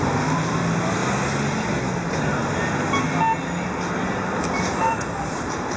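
Steady street traffic noise with a vehicle engine running low underneath, and a few short high beeps in the second half.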